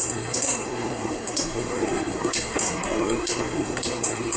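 Cooking oil poured in a thin stream into an empty iron karahi, with scattered small ticks over a steady low hum.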